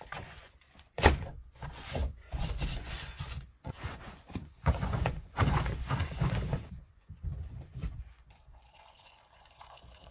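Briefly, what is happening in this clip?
Rustling, knocking and clicking of cloth, wood and objects being handled on a wooden table.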